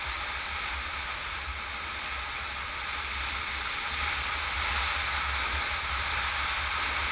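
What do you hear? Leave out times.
Steady wind rush and low buffeting rumble on a helmet-mounted camera's microphone while riding a bicycle fast down a paved mountain road.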